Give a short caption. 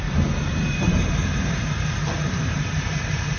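Steady drone of the tow vehicle's engine and road noise, heard from inside a metal horse trailer as it is towed.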